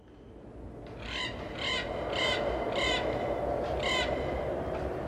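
A crow cawing five times in a row, harsh calls about half a second apart with a longer gap before the last, over a steady background noise that fades in during the first two seconds.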